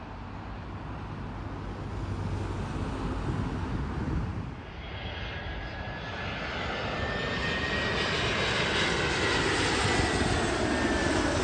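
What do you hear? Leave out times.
Jet airliner on final approach passing low overhead.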